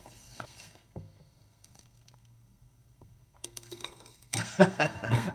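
Metal cutlery knocking and clinking on plates while cake is served: a few faint clicks at first, then a loud clatter of several knocks past the middle.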